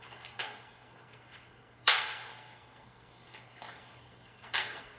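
Parking-sensor bezels being popped out of a pickup's front bumper: a few sharp snaps, the loudest about two seconds in and another near the end, with lighter ticks between.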